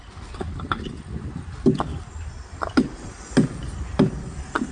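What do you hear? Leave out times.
Concrete paving stones clacking and knocking against each other as they are set into place by hand, a dozen or so irregular sharp knocks.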